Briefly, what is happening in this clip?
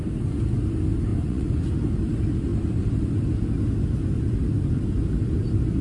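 Steady low rumble of a moving vehicle heard from inside, holding an even level throughout.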